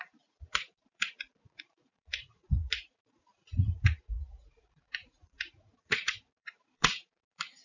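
Chalk on a blackboard as words are written: a string of short, irregular taps and scratchy clicks, with a few soft low thumps about three to four seconds in.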